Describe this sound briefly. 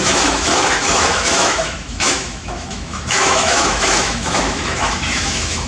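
Water splashing and sloshing in uneven swells as laundry is hand-washed in a metal basin.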